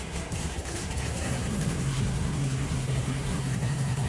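Air-cooled flat-four engine of a VW Thing running at low revs as the car drives slowly off, its steady note growing a little louder about a second in.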